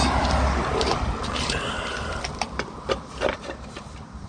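Low rumble on the microphone, then a quick run of light clicks and taps about two and a half to three and a half seconds in, as an old and a new distributor are handled against each other.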